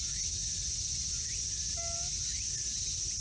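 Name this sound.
cat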